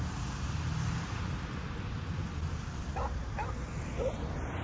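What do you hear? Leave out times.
A dog barking in short, sharp yaps, in several bursts of three to six, over a steady low rumble.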